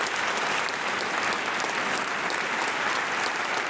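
Congregation applauding: dense, steady clapping of many hands.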